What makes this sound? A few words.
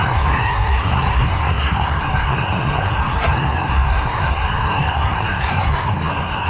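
animal calls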